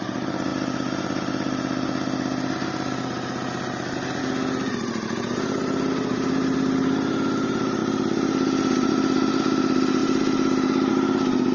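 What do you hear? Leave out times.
A 2003 Honda VTR1000 SP-2's 999 cc 90-degree V-twin idling steadily through an aftermarket Ixil silencer.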